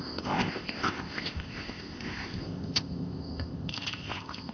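An insect chirping in a thin, high tone, about two chirps a second, with a few sharp irregular clicks and knocks of handling over it.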